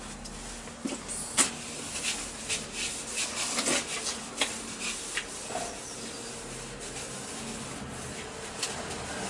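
A cloth being rubbed over a polished metal motorcycle front mudguard, in a run of quick wiping strokes that are busiest in the first half and lighter towards the end.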